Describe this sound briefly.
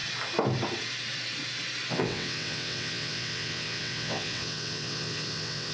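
Steady hiss of steam escaping from the dumpling and steamed-bun steamers.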